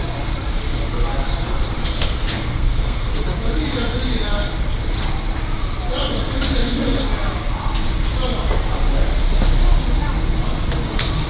Tongluo Station, 苗栗縣銅鑼鄉 - In the station platform
In the station platform, Train arrived
Tongluo Township, Miaoli County, Taiwan